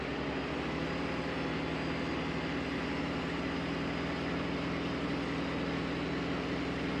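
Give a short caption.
Large tractor diesel engines running steadily under load as a John Deere 8110 tows a Case IH Quadtrac, stuck after its tracks spun on ice, with a recovery strap.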